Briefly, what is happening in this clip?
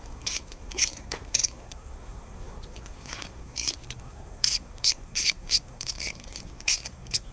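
3/8-inch drive ratchet with a spark plug socket clicking in short, irregular runs, the sound of spark plugs being backed out of the outboard's cylinder heads.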